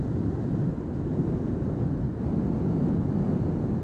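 Wind rushing over the microphone of a Yamaha R15 sport bike riding on the road, a steady low rush with the bike's running and road noise underneath.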